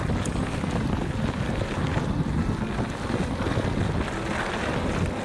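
Wind buffeting the microphone and the steady rumble and rattle of a mountain bike's tyres rolling over a dirt trail at speed.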